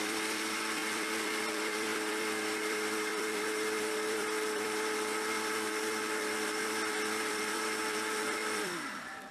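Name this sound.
mixer grinder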